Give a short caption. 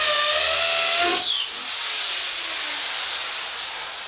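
Corded electric drill with an 8 mm bit boring holes into a concrete wall: five long spells of loud drilling, the motor's whine sagging and recovering in pitch as the bit bites, with quieter running between.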